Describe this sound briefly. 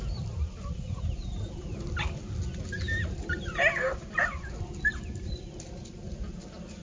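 A free-ranging flock of chickens clucking and calling.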